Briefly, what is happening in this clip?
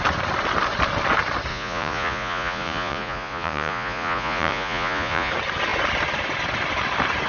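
On-board riding sound of a Kawasaki Ninja RR's two-stroke single-cylinder engine running at cruising speed, mixed with steady wind and road noise on a wet road.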